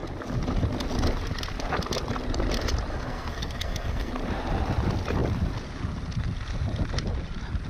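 Wind buffeting the microphone as a mountain bike rolls down a grassy dirt singletrack, with tyre noise over the ground and frequent sharp clicks and rattles from the bike.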